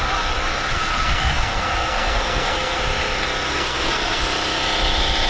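An engine running steadily, a constant hum with evenly held overtones over a low rumble.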